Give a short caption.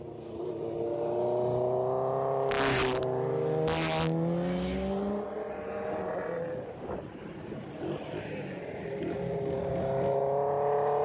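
Sport motorcycles powering through a bend one after another, engines revving, the engine note climbing and falling with the gear changes. A few short, loud bursts of noise break in along the way.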